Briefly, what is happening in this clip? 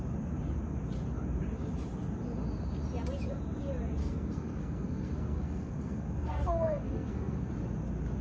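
Tropical forest ambience: a steady high-pitched insect drone over a low rumble.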